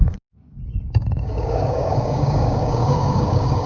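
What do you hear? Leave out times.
Sun Joe MJ502M 20-inch manual reel mower being pushed through grass, its spinning reel blades whirring steadily as they cut.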